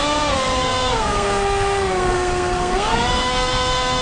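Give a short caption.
Emax RS2205 brushless motor spinning the propeller of a Z-84 flying wing in flight, a whine that rises and falls in steps with the throttle.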